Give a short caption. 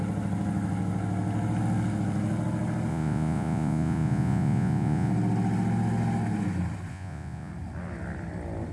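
Off-road buggy's engine running under load as it works over a small rock ledge.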